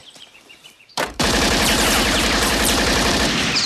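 Vintage motor car engine on the film's soundtrack, running with a rapid, even chugging of about twenty beats a second. It starts abruptly about a second in and stops just before the end.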